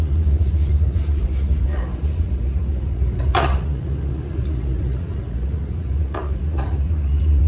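A few light clicks and clinks of a paring knife and tableware while a ripe mango is peeled and sliced, over a steady low hum. The loudest clink comes about three and a half seconds in, and a few softer ones come near the end.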